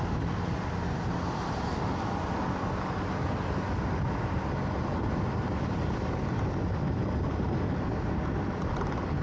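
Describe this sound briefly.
Scooter engine idling at a stop.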